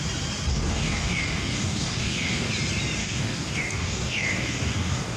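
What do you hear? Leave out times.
Outdoor ambience.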